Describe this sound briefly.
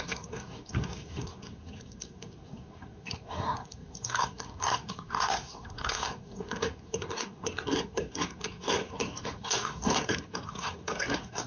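Close-miked chewing and crunching of food: bites of crisp green onion stalk and chewing of a saucy spicy ox-feet dish, with many irregular crisp crunches and mouth clicks.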